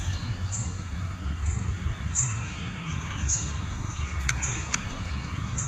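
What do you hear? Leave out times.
Small birds chirping over and over in the background over a steady low hum.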